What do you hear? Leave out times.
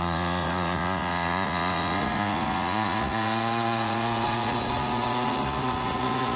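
FM-80 two-stroke race engine with a small expansion-chamber exhaust on a motorized bicycle, running steadily.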